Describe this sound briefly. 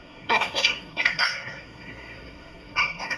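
Young child laughing in several short bursts of giggles and belly laughs.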